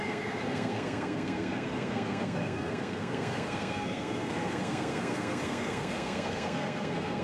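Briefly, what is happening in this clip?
Double-stack intermodal container cars rolling past, a steady loud rumble and clatter of steel wheels on the rails, with faint steady tones running through it.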